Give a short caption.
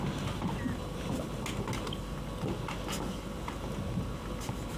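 Scattered light knocks, clicks and shuffling as furniture and props are moved about on a darkened stage during a scene change.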